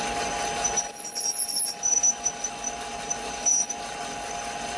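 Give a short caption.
Metal lathe running with an MT1 taper reamer cutting into a spinning cast-iron part.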